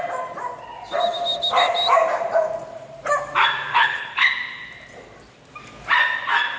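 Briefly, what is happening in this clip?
Small dogs barking in high-pitched yaps, in several rapid bouts separated by short pauses.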